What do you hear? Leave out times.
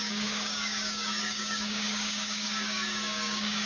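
Electric angle grinder running steadily with its disc against a welded steel mower deck, grinding the weld flush so the wheel has a flat mounting surface. An even motor hum under the sound of the disc grinding on the metal.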